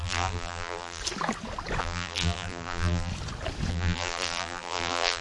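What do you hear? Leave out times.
Sea kayak being paddled.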